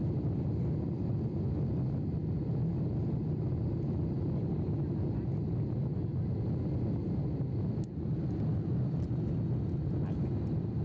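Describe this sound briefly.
Steady, loud cabin noise inside a Boeing 747-8 airliner on final approach with flaps extended: a deep rumble of engines and airflow heard through the cabin window, with a faint high steady whine above it.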